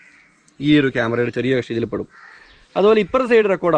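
A man talking in short phrases, with pauses between them.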